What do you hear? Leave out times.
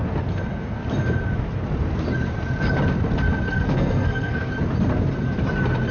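Miniature park train running along its narrow-gauge track: a continuous rumble of wheels on rails with light clicks.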